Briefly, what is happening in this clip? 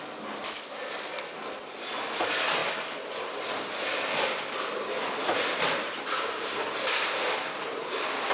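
Automatic vertical form-fill-seal packing machine with a multihead weigher running.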